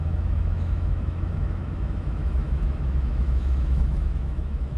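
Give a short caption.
A car driving on a road: a steady low engine and road rumble whose pitch shifts up and down a few times as the speed changes.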